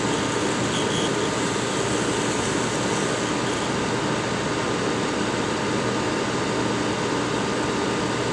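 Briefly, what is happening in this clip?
Hot air rework station blowing a steady hiss of hot air from its nozzle onto a chip on a phone logic board, heating the solder until it melts so the chip can be lifted off.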